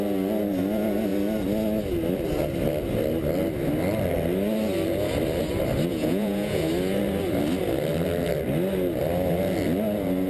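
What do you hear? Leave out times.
Motocross bike engine under race load, revving up and dropping back over and over as the rider accelerates, shifts and backs off, heard from a helmet-mounted camera.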